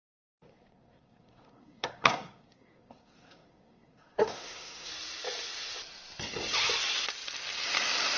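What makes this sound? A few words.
frying pan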